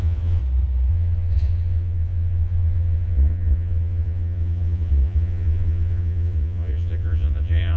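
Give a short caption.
2005 Ford Mustang GT's 4.6-litre V8 idling steadily, a deep, even rumble.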